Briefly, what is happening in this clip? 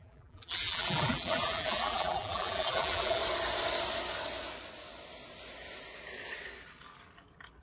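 Vacuum hose crevice nozzle sucking bath salt and rice out of carpet.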